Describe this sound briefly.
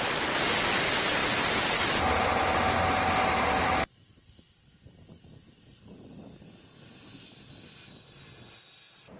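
Military jet engine noise in several edited segments. A jet's rush swells and fades as it goes by.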